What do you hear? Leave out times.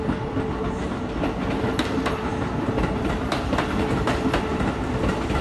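Electric commuter train moving through the station, its wheels clacking over rail joints with a steady motor whine.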